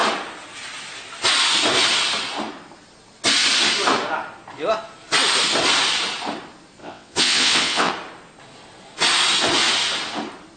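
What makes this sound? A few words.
pneumatic exhaust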